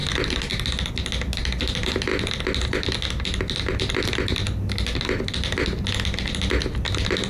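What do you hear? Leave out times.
Fast, continuous typing on a Bulwark custom mechanical keyboard with Mode Obscura switches in an aluminium plate, SkiiData keycaps and bottom silicone dampening fitted: a dense stream of keystroke clacks.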